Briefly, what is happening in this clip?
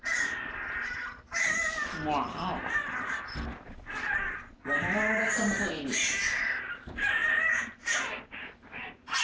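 Litter of young bulldogge puppies crying and squealing in a continuous run of short high-pitched cries.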